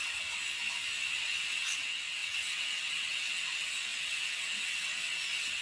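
Dental drill whining at a steady high pitch while cutting into a tooth to open it for a root canal.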